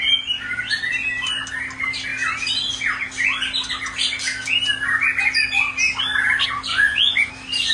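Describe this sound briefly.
Several caged white-rumped shamas singing at once: a dense, unbroken stream of varied whistled and chattering phrases that overlap one another.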